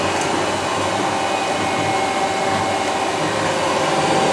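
Raise3D N1 3D printer running mid-print: a steady fan whir with a few faint steady tones over it.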